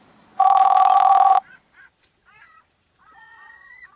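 A phone ringing: one ring about a second long, a fast-warbling two-note trill, starting about half a second in. After it, birds chirp faintly.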